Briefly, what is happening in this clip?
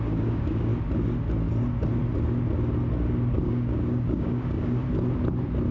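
Diesel pulling truck's engine running steadily while the truck sits hooked to the sled, pushing smoke from its stack.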